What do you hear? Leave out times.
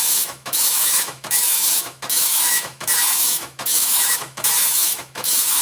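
Panasonic KX-P1180 dot matrix printer printing, its print head rasping across the paper in long passes with short pauses between lines.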